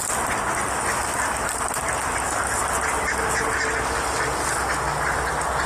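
A large flock of Canada geese on the water calling, a steady murmur of short calls and honks. Two sharp clicks come through, one just after the start and one about one and a half seconds in.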